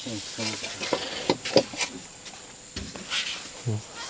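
An elderly man's voice speaking quietly in short phrases, with a few faint clicks and knocks in the pauses.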